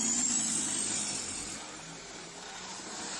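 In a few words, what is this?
car engine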